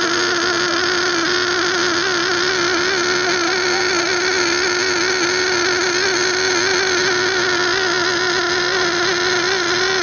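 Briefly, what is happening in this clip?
OS Max R21 3.5 cc two-stroke nitro glow engine in an RC car, held at a steady high-pitched scream while it is run in rich on its factory carburettor setting.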